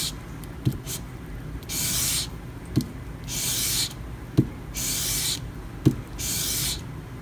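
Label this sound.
knife on sandpaper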